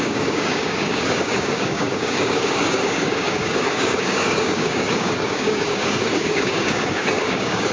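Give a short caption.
Express train coaches passing close at speed, a loud steady rushing rumble of wheels on rails.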